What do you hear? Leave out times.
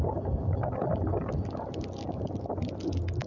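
Motorcycle engine running at a steady cruise while riding on a wet road, buried in heavy wind rumble on the microphone, with scattered sharp ticks throughout.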